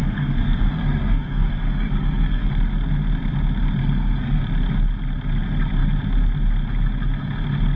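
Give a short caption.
Single-engine light aircraft's piston engine and propeller running steadily at low taxi power, heard from inside the cockpit.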